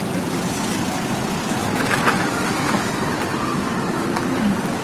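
City street traffic noise: a steady hum of cars on the road, with a few faint clicks and knocks.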